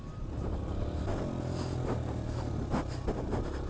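Dirt bike engine running under throttle on a rough dirt track, with several sharp knocks about a second in and again near three seconds.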